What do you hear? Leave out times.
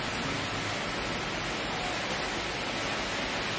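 Heavy rain pouring down: a steady, loud hiss of rainfall.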